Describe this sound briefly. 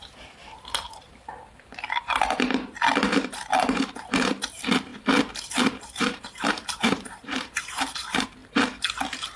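Hard clear ice cubes bitten and chewed close to the mouth.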